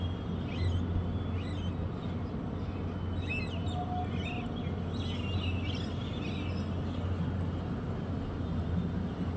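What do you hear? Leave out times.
Parrots calling: scattered short chirps.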